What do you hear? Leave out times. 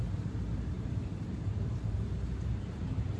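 Steady low rumble of outdoor background noise, its loudness wavering slightly, with no distinct events.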